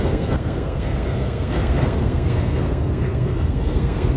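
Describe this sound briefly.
New York City subway train (W service) pulling into the station, its cars rolling past close by with a loud steady rumble and scattered clicks from the wheels and rails.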